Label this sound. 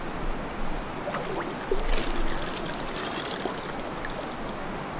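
stones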